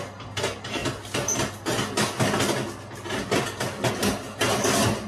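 Metal baking tray scraping and clattering against the oven's wire rack and side runners as it is pushed into the oven, an uneven run of scrapes and knocks that is loudest a little past four seconds in.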